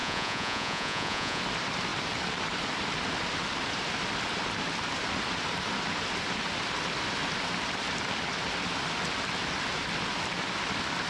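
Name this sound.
rain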